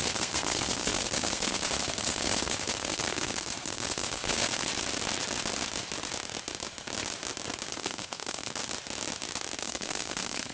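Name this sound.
firework fountain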